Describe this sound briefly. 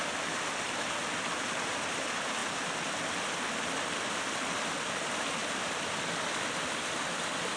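Small brook tumbling over rocks in little cascades: a steady, even rush of splashing water.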